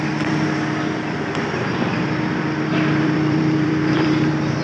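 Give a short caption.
A car engine idling steadily, an even low hum, with a few faint clicks.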